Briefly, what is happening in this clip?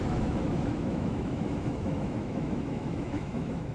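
A Brantas passenger train passes straight through the station at speed.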